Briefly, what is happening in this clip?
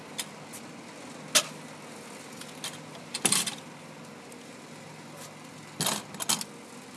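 A steady low motor hum with sharp metallic clanks and rattles scattered through it.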